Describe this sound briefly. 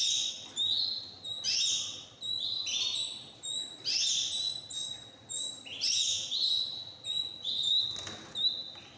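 Domestic canaries chirping in their cage.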